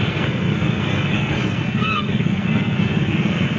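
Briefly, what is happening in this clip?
Many motor scooter and motorcycle engines running together in a slow-moving convoy, a steady dense rumble without a break.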